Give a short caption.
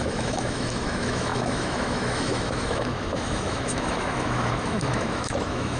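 Water lapping and ticking around a paddleboard at sea, over a steady low hum.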